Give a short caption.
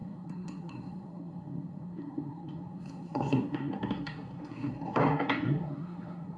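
Scattered knocks and scrapes of wood and metal as a board is set down and clamped in a vise.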